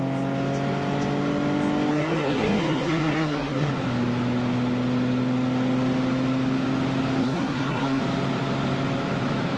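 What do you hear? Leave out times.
Nissan Maxima's VQ-series V6 engine pulling under load, heard from inside the cabin over road and wind noise.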